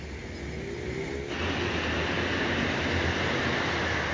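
A vehicle engine running steadily with a low hum, and a louder rushing noise joins it about a second in.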